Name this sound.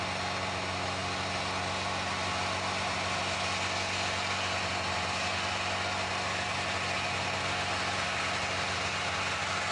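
snowmobile engine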